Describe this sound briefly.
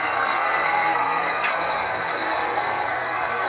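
Model trains running on a layout: a steady rushing rumble with a thin, even high whine over it.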